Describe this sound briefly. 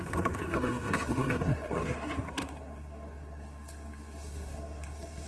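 Small Sany excavator's diesel engine running steadily with a steady whine over its hum.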